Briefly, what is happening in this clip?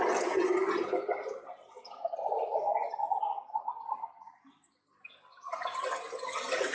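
Water poured from a plastic jug into a clear plastic tub already holding water, splashing steadily.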